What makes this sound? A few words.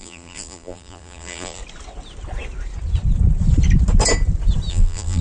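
chick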